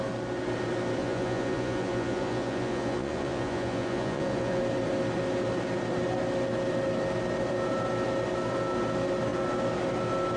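Whip Mix SinterPro sintering furnace humming steadily as its motorized lift raises the tray platform toward the chamber. The hum holds several steady tones, and a higher tone joins about two-thirds of the way through.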